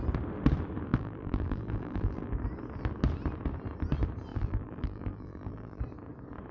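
Aerial fireworks display going off: a rapid string of bangs and crackles over a low rumble, thinning out toward the end.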